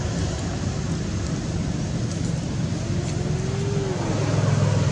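Steady low engine rumble with a hiss over it, growing a little stronger near the end, and a faint thin tone that rises and falls in the middle.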